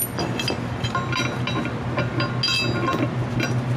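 Steel tow bar bracket hardware (a bolt, nuts and a square plate washer) clinking as it is taken off the bracket and set down on concrete: a series of light metallic clinks, some with a brief ring.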